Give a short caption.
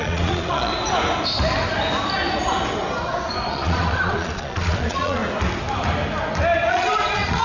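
Basketball being bounced on a hard gym floor, the thuds echoing in a large hall over indistinct voices.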